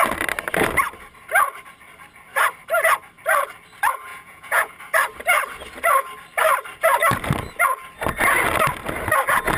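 Excited greyhounds yipping and whining in a rapid string of short, high cries. A few dull thumps sound close to the microphone.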